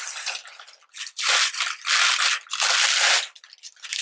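Packaging rustling in three short bursts, about half a second each, as a bundle of curly hair extensions is handled and unwrapped.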